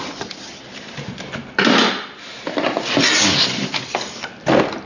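Cardboard packaging being handled: a boxed amplifier wiring kit scrapes and slides against the cardboard shipping carton as it is pulled out, with a sudden thump about two seconds in, a longer scraping rustle after it, and another thump near the end.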